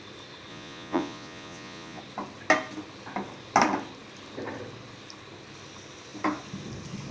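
A wooden spoon knocking and scraping against a pan and a ceramic serving plate while saucy chicken is spooned out. About half a dozen short clinks, spread out, the loudest near the middle.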